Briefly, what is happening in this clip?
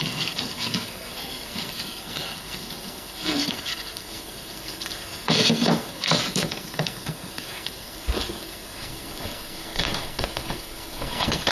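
Hands handling small pieces of a miniature dollhouse room: a small wooden door and floor and wall parts tapped, set down and slid into place, making scattered light knocks, clicks and rubbing.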